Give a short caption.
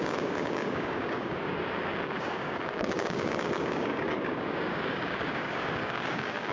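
Aerial fireworks display: a dense, continuous barrage of shell bursts, the bangs following one another with no pause.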